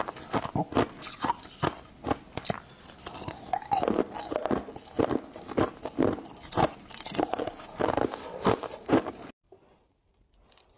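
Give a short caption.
Hard, clear ice being bitten and crunched between the teeth close to the microphone.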